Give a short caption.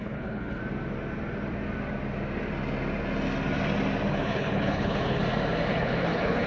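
Police helicopter flying overhead.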